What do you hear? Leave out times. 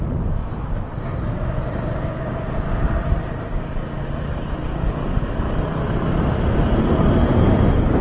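Motorcycle running at a steady road speed, its engine mixed with rumbling wind and road noise.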